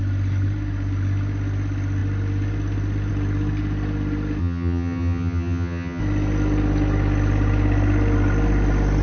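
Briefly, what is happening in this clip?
John Deere 2025R compact tractor's three-cylinder diesel engine running steadily while the tractor is driven with its front-loader log grapple.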